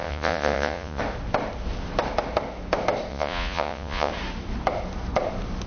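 Chalk writing on a blackboard: an uneven run of sharp taps and short scrapes, about three a second, over a low steady hum.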